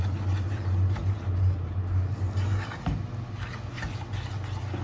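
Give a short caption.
Wooden spoon stirring and scraping a thick flour-and-oil mixture in a metal saucepan.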